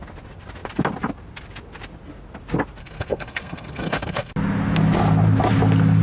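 A few scattered light knocks and clicks of handling in a workshop, with a sharper pair about two-thirds of the way through. Then a steady low hum of several held tones begins and carries on.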